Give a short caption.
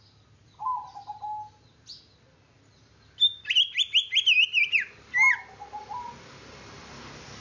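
A caged cucak ijo (green leafbird) singing in three bursts of quick, high, downward-sweeping notes, with short lower chirps in between.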